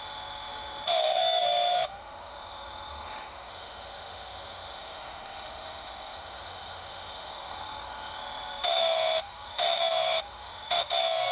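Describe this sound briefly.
Electric chainsaw-chain grinder's motor running steadily.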